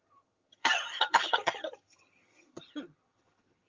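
A person coughing in a quick run of several harsh coughs about a second in, with two more short coughs a little before the end of the third second. It is coughing from the chilli heat of spicy panipuri.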